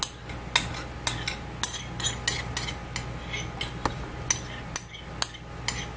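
A metal spoon scraping and clinking against glass as a glass bowl of soft fats is scraped out: a run of sharp, irregular clicks, one or two a second.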